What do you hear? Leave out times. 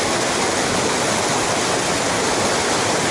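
Mountain stream water rushing, a steady, even noise that does not change.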